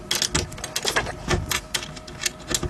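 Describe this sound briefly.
A small 8 mm wrench tightening a nut on a mounting bolt: a run of quick, irregular metallic clicks as it is worked back and forth.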